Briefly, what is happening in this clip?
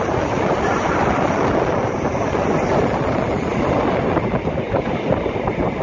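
Steady running noise of a moving passenger train, an even rumble and rush of wheels on rails and passing air, heard from inside the carriage.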